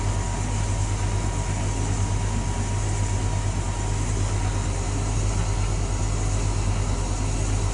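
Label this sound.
tumble dryer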